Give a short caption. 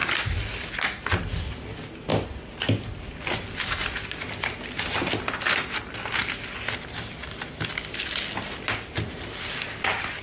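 Paper rustling and crinkling as sheets of paper and a notebook are handled and smoothed on a desk, with scattered small taps and clicks.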